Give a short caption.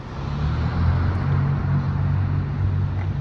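Road traffic.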